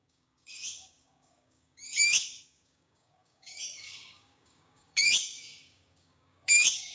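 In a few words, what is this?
lovebird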